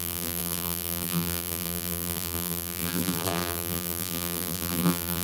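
Tortilla and cheese sizzling steadily in a hot nonstick pan, with a few short taps and knocks as chopped chicken is dropped onto it by hand.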